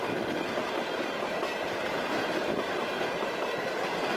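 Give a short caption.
CSR diesel locomotive running as it approaches and passes, getting steadily louder.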